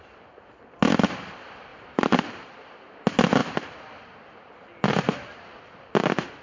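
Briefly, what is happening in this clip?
Daytime fireworks display.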